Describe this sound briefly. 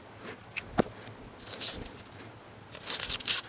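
A pen scratching lines on a sheet of paper along a metal ruler, in several short strokes.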